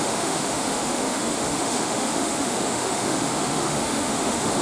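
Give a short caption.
Heavy rain pouring steadily onto the leaves of dense trees and bushes, an even hiss.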